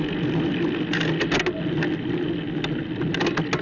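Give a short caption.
Road bike ride audio on a tarmac lane: a steady whir and road noise throughout.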